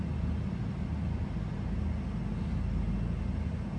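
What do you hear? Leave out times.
Steady drone of engine and airflow noise inside a Boeing 777-300ER cabin.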